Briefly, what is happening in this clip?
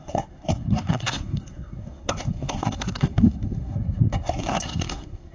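Knocks and scrapes of work on stony ground, a shovel digging and gear being handled, in irregular clusters.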